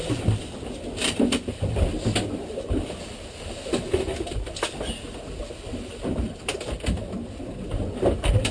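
Irregular knocks and clicks of someone moving about and handling things on a fiberglass boat deck, over low rumbling of wind and water, with the engine shut off.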